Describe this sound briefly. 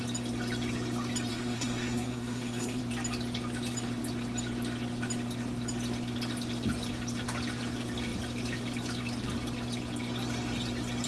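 Steady low electrical hum with faint dripping and trickling water, as from a running reef aquarium.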